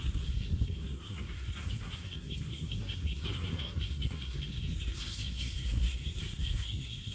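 An insect chirping in a fast, even pulse, high in pitch and steady, over a low rumble of outdoor background noise.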